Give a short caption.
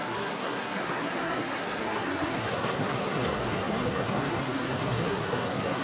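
Ocean surf breaking and washing against coastal rocks, a steady rush of water noise.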